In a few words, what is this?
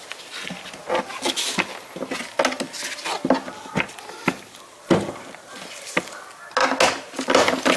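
air filter cover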